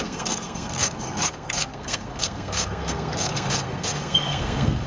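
Hand socket ratchet clicking steadily, about three clicks a second, as it is swung back and forth to back out a bolt on the engine's top cover. The clicking stops about four seconds in.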